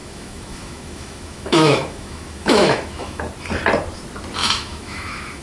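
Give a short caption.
A small child's short, breathy voice sounds.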